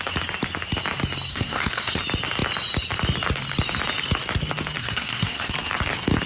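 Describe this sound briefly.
Aerial fireworks going off.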